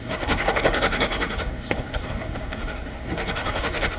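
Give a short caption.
A coin scratching the coating off a lottery scratch-off ticket, in two runs of quick back-and-forth strokes.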